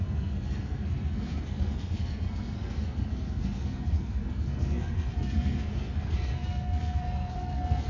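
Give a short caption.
Norfolk Southern freight train of covered hopper cars rolling through a grade crossing: a steady low rumble and clatter of steel wheels on the rails.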